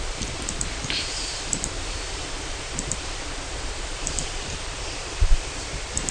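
Computer mouse buttons clicking a handful of times at irregular intervals, over a steady electrical hum and hiss.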